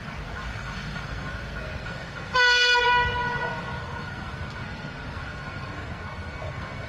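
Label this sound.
train horn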